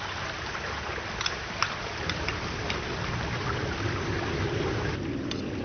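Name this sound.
cookware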